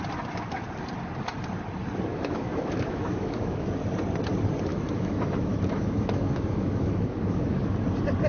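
Steady road and engine noise inside a moving car's cabin at highway speed, with scattered sharp clicks. The sound drops out briefly near the end.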